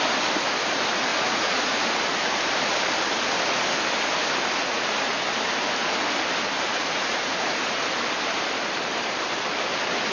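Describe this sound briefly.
Jizera river in flood, fast brown water rushing and churning over a railing and down the channel in a steady noise.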